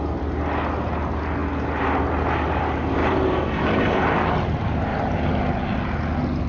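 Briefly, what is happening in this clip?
Bristol F.2B Fighter biplane's Rolls-Royce V12 aero engine running as it flies past.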